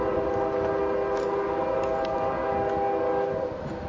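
Train horn sounding one long, steady chord over the low rumble of a passing train. It fades and stops just before the end.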